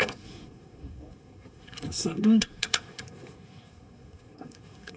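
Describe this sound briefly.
Scattered metallic clinks and clicks of a socket ratchet and bolts as an exhaust bracket is refitted under a car.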